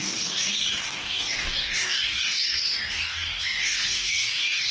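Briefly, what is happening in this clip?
A flock of caged cockatiels and other small parrots calling all at once: a dense, continuous chatter of short squawks and chirps.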